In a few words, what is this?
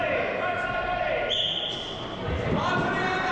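whistle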